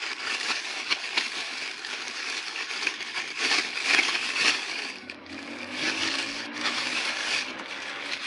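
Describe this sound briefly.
Plastic bag rustling and crinkling as it is turned over and shaken to empty worms in compost into a plastic cooler, with a crackle of many sharp little strokes.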